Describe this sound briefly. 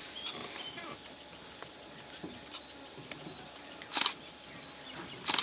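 Steady high-pitched drone of insects, with scattered faint clicks and chirps.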